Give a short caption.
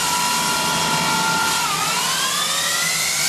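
Emco Maier ET-425 CNC dual-spindle turning center running its program cycle.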